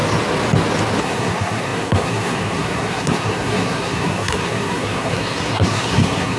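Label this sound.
embroidery needle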